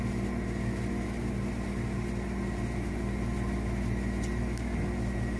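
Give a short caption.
Steady motor hum.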